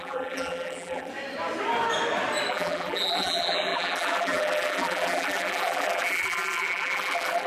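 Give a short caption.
Basketball game in a large gym: the ball being dribbled on the hardwood court, sneakers squeaking and spectators talking and shouting, echoing in the hall.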